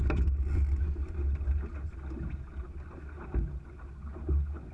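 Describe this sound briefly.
Wind buffeting the microphone and water rushing along the hull of a Thistle sailing dinghy under way.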